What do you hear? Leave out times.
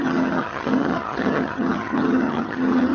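Yamaha YZ250 two-stroke dirt bike engine on a trail ride, revving up and down in quick bursts.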